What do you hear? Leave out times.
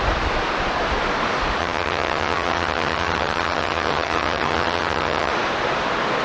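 Steady, even rushing outdoor ambience with no distinct events.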